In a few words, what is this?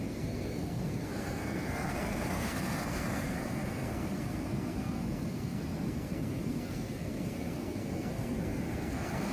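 ocean waves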